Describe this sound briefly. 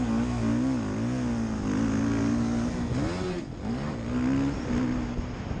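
2016 Suzuki RMZ450's single-cylinder four-stroke engine racing around a motocross track, revving up and dropping off again and again as the rider opens and closes the throttle through jumps and corners.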